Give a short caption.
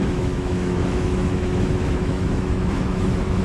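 Small skiff's outboard motor running under way.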